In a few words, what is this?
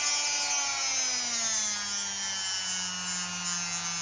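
power tools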